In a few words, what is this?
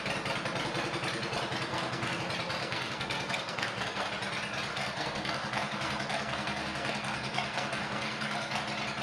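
motorcycle engine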